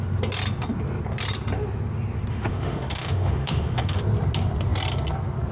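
Ratchet wrench clicking in short, irregular bursts, working the bolts on a disc brake caliper, over a steady low hum.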